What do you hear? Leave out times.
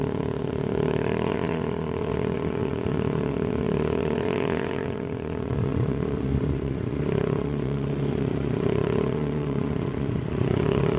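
Motorcycle engines running while riding along in slow traffic.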